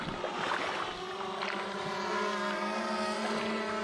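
Quadcopter drone's motors and propellers hovering with a steady, even-pitched whine.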